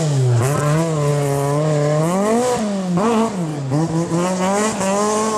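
Opel Kadett C coupé rally car's engine revving hard at full throttle, the pitch climbing and then dropping sharply several times as the driver lifts off and gets back on the power through a sliding corner. Loose gravel and tyre noise run under the engine.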